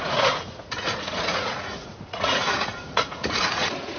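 Gravel being worked with a metal tool: about four scraping, crunching strokes roughly a second apart, with sharp metallic clinks.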